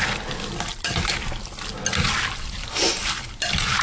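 Jicama, orange and red onion salad being tossed in its oily citrus dressing in a bowl: wet squelching and sloshing, with a few sharp clicks of the utensil against the bowl.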